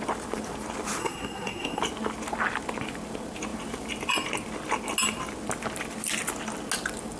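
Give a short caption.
Close-up chewing of spicy instant noodles and a bologna sandwich, picked up by a clip-on mic: scattered wet mouth clicks and smacks.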